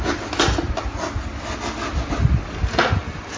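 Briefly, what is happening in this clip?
A knife sawing and slicing through the thick rind and pith of a large grapefruit (pomelo), a scraping, rubbing sound broken by scattered sharp clicks and knocks.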